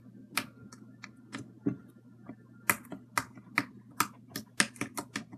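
Dark green slime being poked and squeezed with the fingers, giving an irregular series of small crisp clicks and pops, about fifteen in all.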